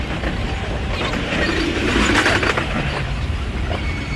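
Inside a moving Intercity Express passenger coach: the steady low rumble of the running train, with a louder stretch of rattling clatter about two seconds in.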